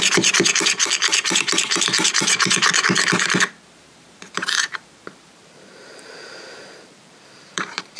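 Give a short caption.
A utensil stirring glue-based slime in a bowl, with rapid scraping and clicking.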